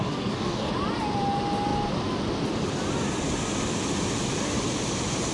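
Small waterfall cascading over boulders into a rock pool, heard close up as a loud, steady rush of water. It comes in abruptly just after the start.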